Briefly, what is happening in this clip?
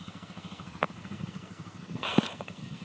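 Quad bike engine running at an easy, steady pace.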